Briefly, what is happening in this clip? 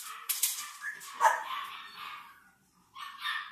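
A young puppy barks and yips while tugging at a rag. Scuffling, rattling noise from the tug comes first.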